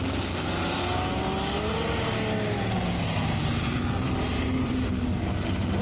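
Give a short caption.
Offshore racing powerboats running hard at high speed, several engines overlapping in a steady loud drone with the hiss of spray.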